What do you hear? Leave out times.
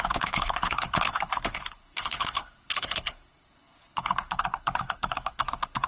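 Fast typing on a Razer BlackWidow V3 keyboard with Razer Yellow silent linear switches.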